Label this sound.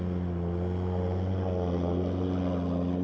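ATV engine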